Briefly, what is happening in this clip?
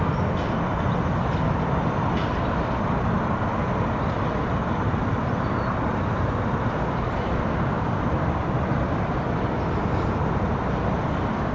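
Steady outdoor background noise with a low rumble and no distinct event.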